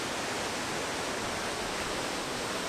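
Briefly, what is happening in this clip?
Steady rush of a whitewater mountain river running through a rocky gorge.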